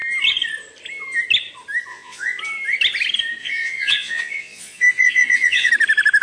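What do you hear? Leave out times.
Wild birds chirping and singing: a busy run of varied calls, fast trills and quick repeated notes.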